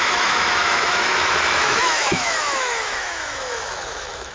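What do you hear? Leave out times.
Ryobi 40-volt 12-inch battery chainsaw running and cutting through a thick branch, its electric motor whine wavering in pitch as it loads in the wood.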